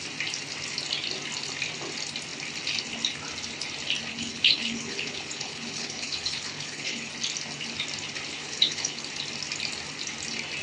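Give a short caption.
Whole fish shallow-frying in oil in a kadai: a steady sizzle with many small crackles and pops.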